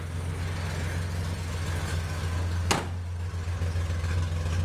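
Datsun 240Z's straight-six engine idling steadily, with one sharp bang about three seconds in.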